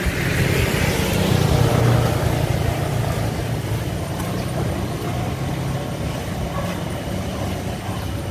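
A motor vehicle passing along the street, its engine and tyre noise loudest about one and a half seconds in, then slowly fading away.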